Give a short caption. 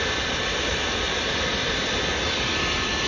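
Steady roar of air being forced through the side pipe into a homemade bucket forge, fanning its hot coal fire. The noise is even and unbroken.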